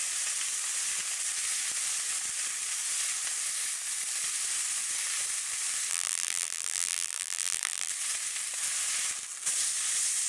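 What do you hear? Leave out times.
Beef joint searing in very hot oil in a frying pan, a steady loud sizzle as the outside browns.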